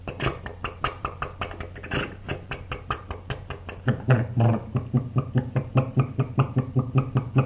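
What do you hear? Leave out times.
A person imitating a motorcycle engine with their mouth, a rapid rhythmic putt-putt of pulses over a steady low hum.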